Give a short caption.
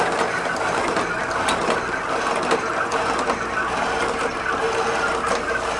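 iRobot Create robot's drive motors whirring steadily as it drives over carpet, with a few sharp clicks.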